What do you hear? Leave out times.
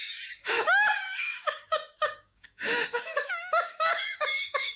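Loud, hearty, high-pitched laughter in long runs of quick 'ha-ha' bursts.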